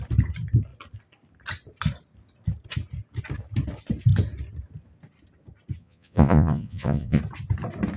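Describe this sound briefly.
Seven-week-old spaniel puppies at play: dog sounds mixed with many short, irregular knocks and scrapes as they paw and climb on a plastic storage box.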